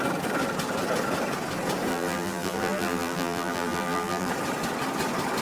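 Engine of a large, early steel-wheeled prairie tractor running steadily as the tractor moves slowly past, with a regular beat of engine strokes.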